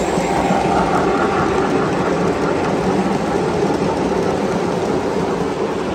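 O gauge model steam locomotive and hopper cars rolling past on three-rail track, a steady mechanical running noise of motor and wheels.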